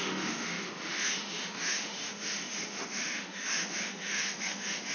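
Whiteboard duster wiped back and forth across a whiteboard: a faint, even run of rubbing strokes, about three a second.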